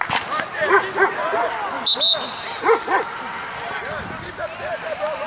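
A referee's whistle blown in two short, sharp blasts about one and a half seconds in, the loudest sound here. Short, repeated yapping calls from a small dog come before and after it over distant voices.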